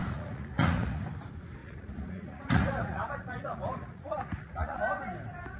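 Three loud, sharp thuds, two close together at the start and a third about two seconds later, followed by several voices in a scuffle.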